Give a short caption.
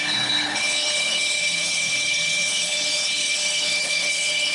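Laguna Swift CNC router's spindle whining steadily as its bit cuts a logo into 1/2-inch plywood.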